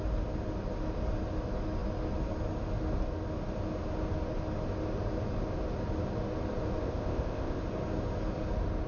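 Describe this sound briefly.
Airliner flight-deck noise during taxi: a steady low rumble from the idling engines and cabin air.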